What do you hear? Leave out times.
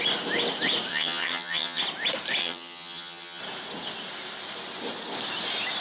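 A bird singing faintly outdoors.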